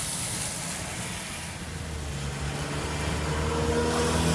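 Steady hiss of rain and wind, with a motor vehicle's engine hum coming in about one and a half seconds in and growing louder toward the end.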